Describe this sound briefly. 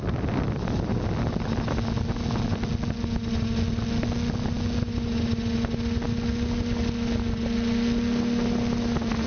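DJI Flame Wheel multirotor drone's electric motors and propellers buzzing, heard through its onboard camera with wind rushing over the microphone.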